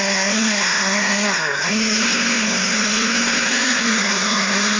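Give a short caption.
Two-stroke petrol chainsaw in a chainsaw mill, running at high speed under load as it rips lengthwise through a log. The engine pitch wavers as the cut loads it, dipping briefly a few times.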